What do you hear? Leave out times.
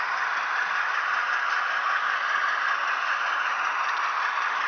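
An H0-scale model train running steadily along the layout's track, heard as a loud continuous rattle and clatter of wheels and the onboard camera rig.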